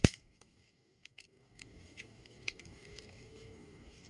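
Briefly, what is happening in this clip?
Flathead screwdriver prying at the plastic housing of a CRT television's deflection yoke.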